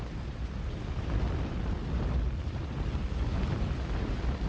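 Deep, continuous rumble of an explosive demolition, as steel tower floors are cut by shaped charges and the structure topples. It rises a little after about a second and a half, with no single sharp blast standing out.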